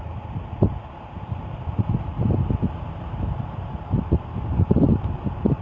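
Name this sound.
background noise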